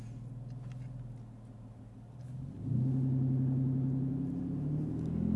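Straight-piped exhaust of a supercharged 3.0 TFSI V6 running as the car drives off in Drive: a steady low drone, which turns louder and a little higher about three seconds in as the throttle is opened.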